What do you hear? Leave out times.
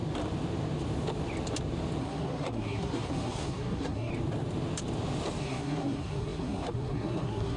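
Inside a Lada Granta's cabin on a wet road: steady engine and tyre noise.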